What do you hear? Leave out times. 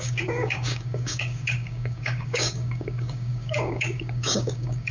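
Newborn puppy suckling milk from a nursing bottle.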